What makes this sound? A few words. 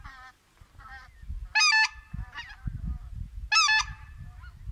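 goose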